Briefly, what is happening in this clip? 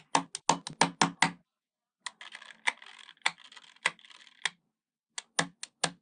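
Small magnetic balls snapping together in quick runs of sharp clicks as rows and blocks of them are pressed into place, with short stretches of rattling between the runs.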